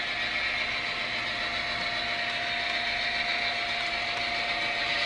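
HO-scale model train running past: a steady rolling and engine-like hum from the moving train, with a thin steady whine that stops just before the end.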